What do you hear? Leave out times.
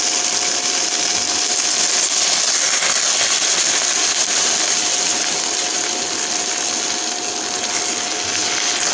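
Coconut oil in a steel pan sizzling softly around frying coriander seeds, shallots and garlic.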